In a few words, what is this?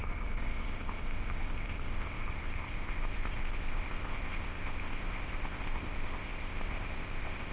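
buzzard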